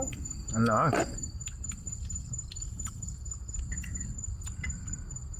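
Insects shrilling steadily in one high, unbroken tone over a constant low rumble, with a brief vocal sound about half a second in and a few faint clicks.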